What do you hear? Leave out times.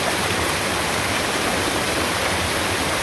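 Small waterfall and rocky creek running: a steady rush of water spilling over rocks into a pool and cascading between boulders.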